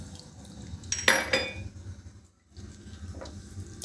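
Thin milk-and-flour sauce sloshing in a metal kadai as it is stirred with a silicone spatula, with one sharp, briefly ringing metal clink about a second in.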